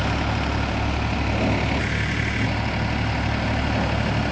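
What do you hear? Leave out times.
Tractor engine running at a steady speed, driving a Dashmesh paddy thresher through its power take-off, with the threshing drum's steady rush over the engine's low hum. The tone shifts slightly a couple of times.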